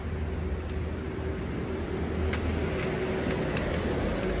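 Steady low rumble of road traffic, with a faint steady hum and a few faint clicks.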